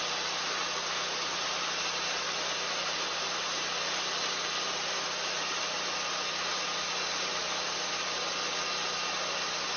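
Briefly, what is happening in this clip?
Lucas swingblade sawmill running steadily, its engine driving the circular blade as it saws lengthwise through a log. It is one continuous, even machine noise with no changes in pitch or load.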